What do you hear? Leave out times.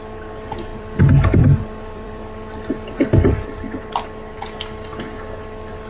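Computer keyboard keys struck in scattered groups, some landing as dull thunks, over a steady electrical hum.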